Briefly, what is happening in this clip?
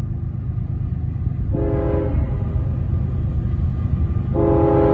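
Horn of an approaching CSX diesel freight locomotive sounding a chord.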